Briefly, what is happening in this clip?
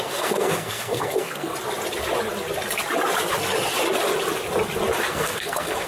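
Seawater splashing and trickling around a sea kayak as it moves through a low sea cave, in irregular small splashes.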